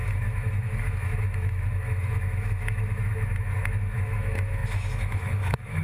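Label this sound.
engine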